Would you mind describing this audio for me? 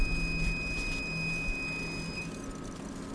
russian atm usage